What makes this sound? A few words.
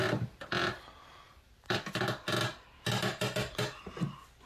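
dog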